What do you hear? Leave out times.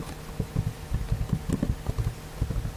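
Typing on a computer keyboard.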